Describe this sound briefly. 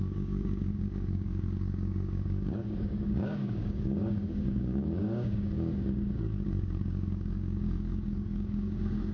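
Honda CB1000R inline-four idling through a freshly fitted Yoshimura R77 slip-on exhaust with its baffle (dB killer) not yet installed.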